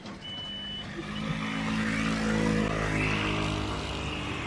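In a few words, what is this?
minibus engine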